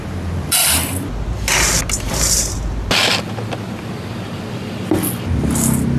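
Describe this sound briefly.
Dry mixed grains and glutinous barley poured from a scoop and by hand into a stainless steel mixing bowl, in several short rushing pours.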